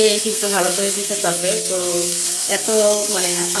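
A woman talking over the sizzle of fish pieces shallow-frying in oil in a metal karahi, a spatula turning them.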